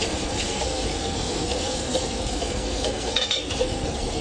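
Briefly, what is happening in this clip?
A metal spatula stirs and scrapes an egg-yolk mixture on a hot flat iron griddle. Water is poured onto the hot mixture, and it bubbles and sizzles.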